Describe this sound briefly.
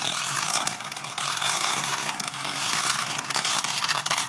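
Moki 250 cc radial engine of a giant-scale RC warbird running on the ground as it warms up, its propeller spinning.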